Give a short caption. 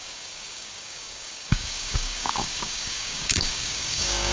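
A microphone being handled: a knock, a few small taps and a sharp click.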